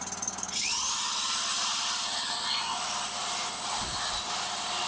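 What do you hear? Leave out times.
Small 3 HP Honda petrol engine of a portable generator running steadily under load.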